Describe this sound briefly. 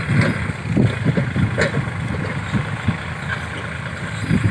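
Small farm tractor's engine running as it pulls a trailer stacked with rice-straw bales across the stubble field.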